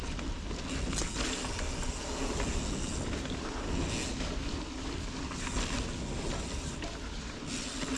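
Canyon Spectral mountain bike riding fast down a dirt forest singletrack: a steady rumble of knobby tyres rolling over the dirt, with wind noise on the microphone and a few sharp clacks from the bike over bumps.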